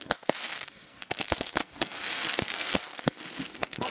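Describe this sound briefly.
Fireworks display.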